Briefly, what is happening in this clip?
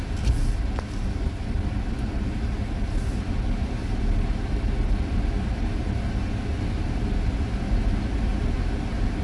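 Vehicle cabin noise while driving on a sandy beach track: a steady low rumble from the engine and tyres, with scattered light clicks and rattles.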